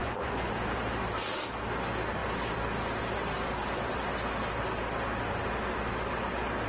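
Steady low hum and rumble inside the driver's cab of a Tokyo Metro 16000 series subway train as it moves slowly along an underground station platform. A short sharp hiss comes at about one and a half seconds in.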